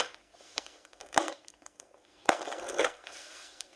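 Shipping parcel being opened by hand: packaging rustling and crinkling, with three louder sharp rips or knocks, at the start, about one and a half seconds in, and about two and a half seconds in.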